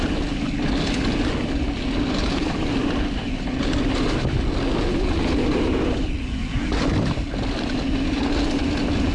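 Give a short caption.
Mountain bike rolling down a dirt trail: continuous tyre and ride noise from the bike over the ground.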